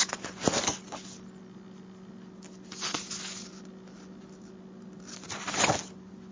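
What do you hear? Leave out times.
Paper pages of a spiral-bound booklet being turned and handled: three bursts of paper rustling, the last the loudest, over a steady low hum.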